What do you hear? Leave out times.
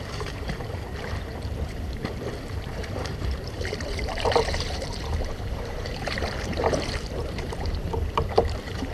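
Kayak paddling: paddle blades dipping and splashing in the water over a steady low rumble.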